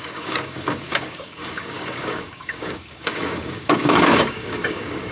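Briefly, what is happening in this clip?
Hoop net being hauled by hand over the side of a metal boat.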